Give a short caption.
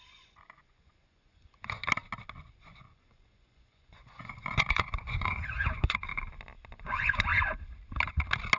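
Paddling and movement in a plastic sit-on-top kayak.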